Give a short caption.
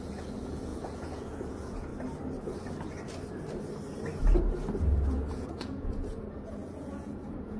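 Felt-tip marker scratching across paper on a wall in short, irregular strokes, over a faint steady room hum.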